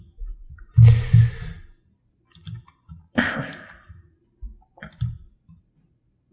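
Scattered clicks of a computer mouse and keyboard, a few separate clicks spread through, with two short breathy noises about one and three and a half seconds in.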